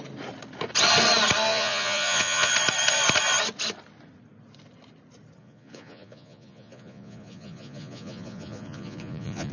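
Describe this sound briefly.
Cordless DeWalt impact driver turning a spade bit, boring through the fiberglass bottom of a skiff's hull to drain suspected water under the floor. It runs in starts and stops: one long run with a slightly falling whine, a shorter run after a pause.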